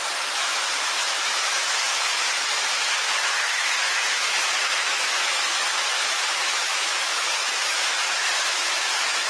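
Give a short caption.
Steady rain falling on trees, roofs and the ground, an even hiss.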